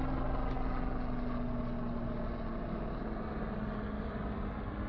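Small propeller aircraft passing overhead, its engine giving a steady hum whose pitch sinks slowly as it goes by.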